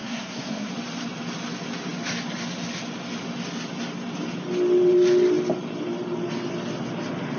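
Raw chicken wings being laid one by one into the hot, preheated basket of a Ninja Foodi XL grill: a steady faint hiss with a couple of soft taps. A short low hum, about a second long, comes about five seconds in.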